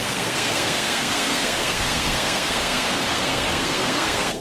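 Waterfall: the steady, dense rush of falling water close by, with the upper part of the rush cutting off suddenly near the end.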